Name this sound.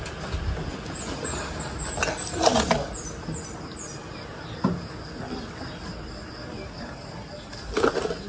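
footsteps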